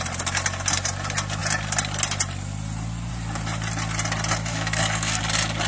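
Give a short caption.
Yanmar YTB800 mini excavator's engine running steadily while the machine digs.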